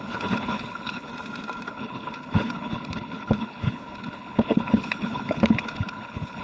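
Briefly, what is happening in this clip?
Mountain bike rolling over a rough, stony dirt singletrack: tyres crunching on loose rock.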